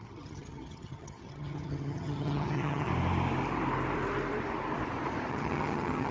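A motor vehicle passing close by on the road: engine hum and tyre noise swell about two seconds in and stay loud.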